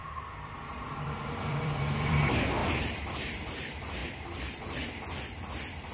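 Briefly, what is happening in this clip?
TGV 2N2 (Euroduplex) double-deck high-speed train passing through at speed. A rising rush builds as it approaches.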